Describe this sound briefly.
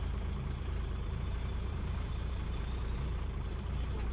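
Heavy truck's diesel engine running steadily at low revs while the lorry manoeuvres up to a loading dock.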